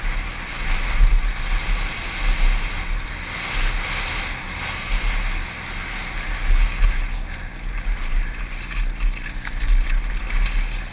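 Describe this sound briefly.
Wind rumbling and buffeting on a helmet camera's microphone during a fast mountain-bike descent, rising and falling in gusts, with the bike's tyres and frame rattling over loose rock.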